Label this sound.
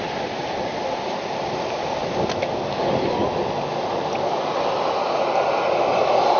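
wind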